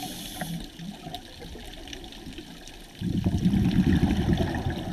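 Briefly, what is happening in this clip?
A scuba diver breathing through a regulator underwater.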